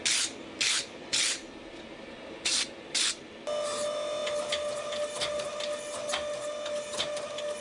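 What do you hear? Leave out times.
Hammer blows ringing on a red-hot damascus steel billet on an anvil, first in a fast irregular run.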